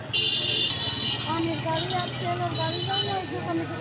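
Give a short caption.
Street traffic with a steady engine hum underneath and short, high-pitched vehicle horn beeps.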